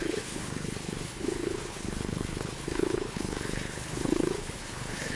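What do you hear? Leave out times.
Domestic tabby cat purring close to the microphone.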